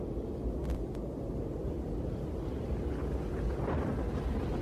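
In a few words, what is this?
wind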